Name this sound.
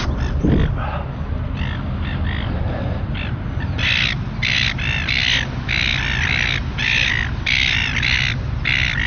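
gull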